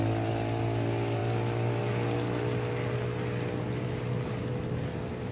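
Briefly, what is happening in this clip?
Motorcycle engine passing by.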